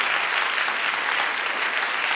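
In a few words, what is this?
applause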